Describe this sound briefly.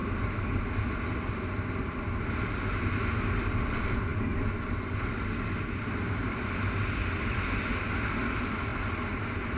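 Wind of a paraglider's flight rushing over the harness-mounted camera's microphone.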